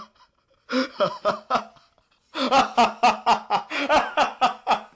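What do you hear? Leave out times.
A man laughing.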